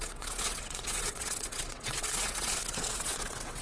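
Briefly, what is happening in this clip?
Thin clear plastic bag crinkling and crackling as fingers pick at it and pull it open, with the hard plastic sprue of clear canopy parts inside.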